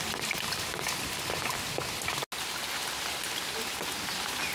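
Steady rain falling on puddles and wet leaves, with many sharp drips and small splashes in the first half. The sound cuts out for an instant about halfway, then the rain goes on more evenly with fewer drips.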